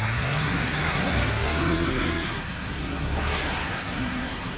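SUV engine revving up over about two seconds under load and easing off, then holding a steadier pitch near the end, as it strains in a tow-strap recovery of a vehicle stuck in snow.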